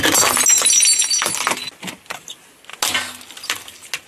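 Objects cracking and crunching as a car tyre rolls over and crushes them: a dense burst of crackling and snapping lasting nearly two seconds, a few scattered snaps, then another sharp crack about three seconds in.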